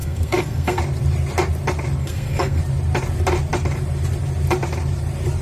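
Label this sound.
ladle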